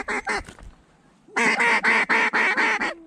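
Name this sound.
duck call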